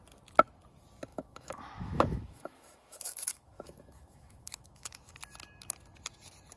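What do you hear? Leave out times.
A paper butter wrapper crinkling and tearing as it is peeled off a cut piece of butter, with scattered sharp taps and clicks of the knife and butter on a wooden cutting board.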